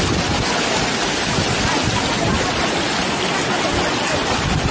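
Floodwater from hurricane rains rushing down a street as a fast, churning torrent: a steady noise of turbulent water with uneven low surges.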